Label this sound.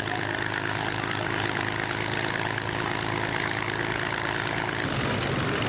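aircraft engine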